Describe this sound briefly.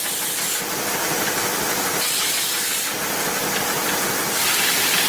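Belt sander running, with a steady tone under a constant hiss, as small pieces of reclaimed ash are pressed against the moving sanding belt.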